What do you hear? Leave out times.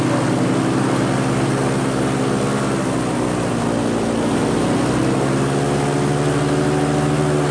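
Airboat's engine and propeller running at speed, the pitch rising and falling several times as the throttle is eased and opened.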